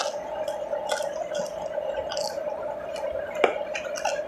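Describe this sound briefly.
Close-miked eating sounds: wet chewing, lip smacks and sharp little mouth clicks from a person eating fried rice and grilled eel by hand, over a steady hum.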